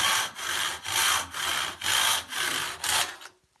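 Rip-tooth handsaw cutting along the length of a board in steady back-and-forth strokes, about two a second. The sawing stops a little past three seconds in.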